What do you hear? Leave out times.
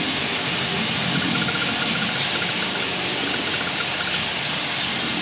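Cube steaks sizzling steadily in their grease on a hot flat-top griddle: a constant frying hiss.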